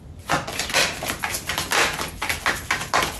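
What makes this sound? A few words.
playing cards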